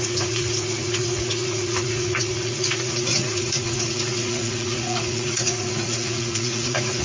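Pork belly slices deep-frying in hot oil in a wok: a steady sizzle with scattered sharp ticks and pops, over a steady low hum.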